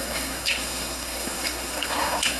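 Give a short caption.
Close, quiet eating sounds of a person chewing crab meat: soft wet chewing with a few sharp clicks spread through.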